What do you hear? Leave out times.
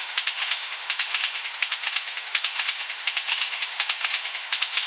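Express train's passenger coach wheels clattering rapidly over the rail joints at speed.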